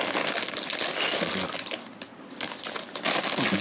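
Crinkly foil snack packets of Japanese rice crackers rustling and crackling as they are handled and set down, with a quieter pause about halfway through.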